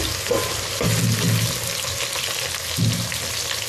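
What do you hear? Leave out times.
Onions and soya chunks sizzling in hot oil in a metal pot, stirred with a metal spatula.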